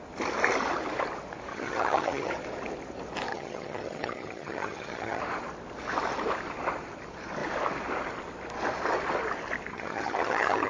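Small river waves lapping at the water's edge in soft, irregular washes every second or so.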